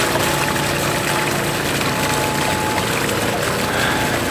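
Basalt column fountain running steadily, water spilling from the columns into a basalt basin with a continuous trickling splash.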